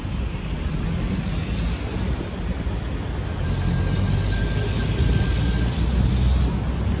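Busy road traffic: a steady rumble of engines and tyres that grows louder about halfway through as vehicles pass close.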